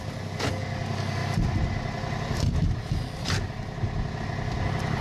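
An engine running steadily, with a few sharp knocks and clicks over it.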